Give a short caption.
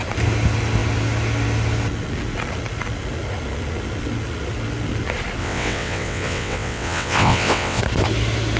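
A faint low hum that fades in and out.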